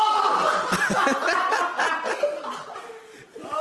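A bullwhip lash cracks sharply across a man's backside at the very start, followed by loud yelling and laughter from the men.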